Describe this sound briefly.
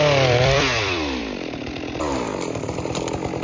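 Stihl MS462 two-stroke chainsaw with a 32-inch bar bucking through a large white fir log: the engine runs hard under load, its pitch sagging and recovering as the throttle is eased off and opened again several times.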